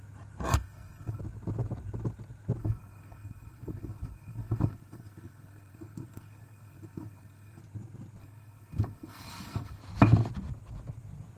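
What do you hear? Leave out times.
Scattered knocks and taps of hardwood blocks and a steel combination square being picked up, set down and repositioned while a joint is marked out with a pencil.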